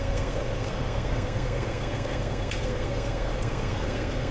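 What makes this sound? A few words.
mechanical hum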